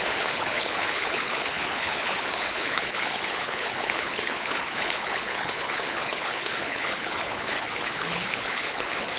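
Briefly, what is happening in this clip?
Audience applauding.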